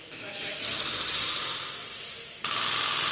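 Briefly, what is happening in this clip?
Airsoft guns firing rapid full-auto bursts in a hall that echoes.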